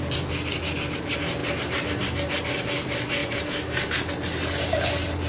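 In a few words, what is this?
scrubbing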